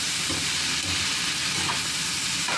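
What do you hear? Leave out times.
Sliced calabacita squash with salsa and a little water frying in a skillet, a steady sizzle, with a spatula stirring and scraping the pan now and then.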